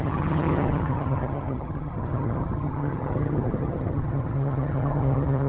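Helicopter flying, its rotor and engine making a steady low rumble that swells briefly near the start and then slowly grows fainter.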